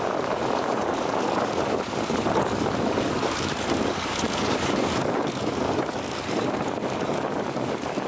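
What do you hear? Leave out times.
Vought F4U Corsair's Pratt & Whitney R-2800 radial engine running at low taxi power, its propeller turning, as the fighter rolls past.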